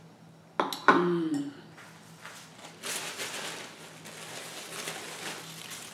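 A sharp click about half a second in and a brief falling mouth or voice sound. Then, from about two and a half seconds in, the steady rustle of a napkin being shaken out and wiped over hands and face.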